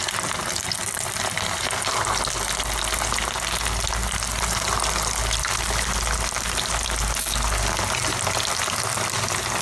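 Potato-filled bread rolls deep-frying in hot refined oil in a pan: a steady sizzle thick with fine crackles and pops. It cuts off near the end.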